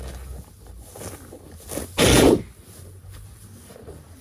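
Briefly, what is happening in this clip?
White rhinoceros grazing at close range: a run of short rips as its broad lips tear off grass.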